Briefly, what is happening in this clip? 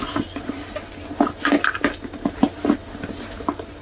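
Light rustling and small knocks of a handbag and its contents being handled as a plastic hand-sanitizer bottle is worked into the bag upright. There are scattered short clicks.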